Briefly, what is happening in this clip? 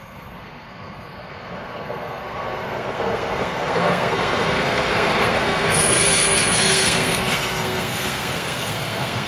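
Electric-hauled intermodal freight train (Lokomotion E193 Vectron with an RTC E189) approaching and passing.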